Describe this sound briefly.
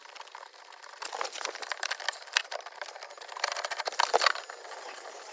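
Sped-up sound of a ratchet and socket working the gateway module's 10 mm bolts and its plug-in harnesses: a fast, raised-pitch run of clicks, rattles and small metallic clatter.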